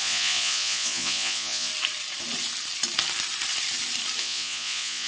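Cumin, panch phoron and green chillies sizzling in hot oil in a kadai while a metal spatula stirs and scrapes the pan. A few sharp pops come through as the green chillies burst in the oil.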